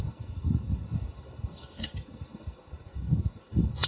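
A metal spoon clinking against glass: a light clink about two seconds in, then two sharp clinks near the end, under a low, uneven rumble of handling noise.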